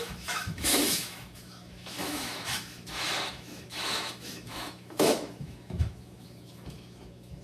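Repeated hard breaths blowing up latex balloons, then a balloon popped with a toothpick about five seconds in, a single sharp bang that is the loudest sound.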